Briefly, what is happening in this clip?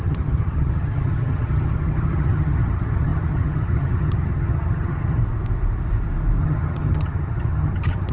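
Cabin noise of a 2018 Mazda 6 slowing down from high speed: a steady low rumble of road and wind noise, with a few faint clicks scattered through it.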